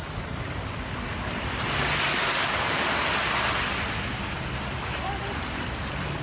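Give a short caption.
Ocean surf.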